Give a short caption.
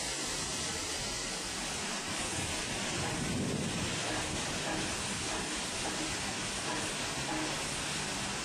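Stationary steam locomotive hissing steadily with escaping steam.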